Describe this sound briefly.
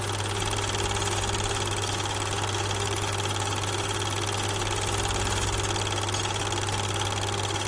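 A steady mechanical hum with an even hiss, unchanging throughout.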